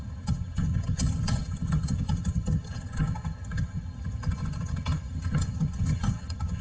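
Typing on a computer keyboard: irregular runs of keystroke clicks, over a steady low hum.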